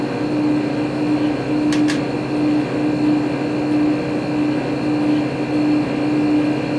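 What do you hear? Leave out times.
Small hermetic compressor running steadily, pumping air into a sealed 2-liter plastic pop bottle as the pressure builds.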